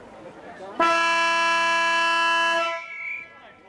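A steady horn blast lasting about two seconds, starting abruptly about a second in and cutting off just before the three-second mark: the signal to start the quarter.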